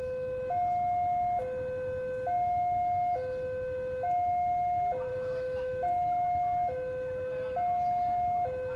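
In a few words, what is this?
level crossing alarm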